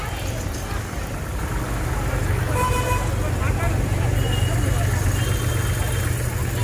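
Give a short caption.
Busy street ambience around a marching crowd.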